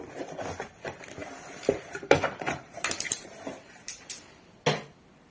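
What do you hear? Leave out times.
Cardboard parcel being cut open and unpacked by hand.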